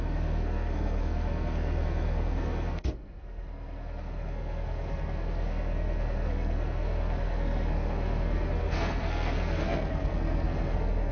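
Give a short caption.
Mercedes-Benz MB Trac 800 tractor's diesel engine idling steadily, heard from inside the cab.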